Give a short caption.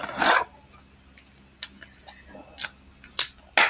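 Handling noise of gift packaging and objects being moved and set aside: a couple of short rustles.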